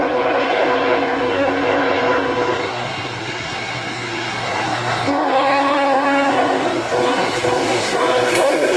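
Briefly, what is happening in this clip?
Norfolk Southern freight train approaching with its locomotive air horn sounding.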